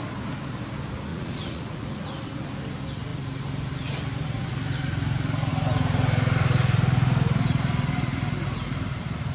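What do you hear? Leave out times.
Steady high drone of insects in the trees. Under it.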